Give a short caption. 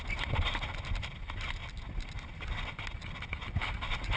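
Alpine coaster sled rolling down its steel track, its wheels rumbling with frequent short clacks and rattles, mixed with wind on the microphone.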